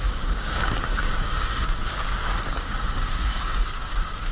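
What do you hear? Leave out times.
Steady rush of water and wind buffeting the microphone as a rider slides down a water slide.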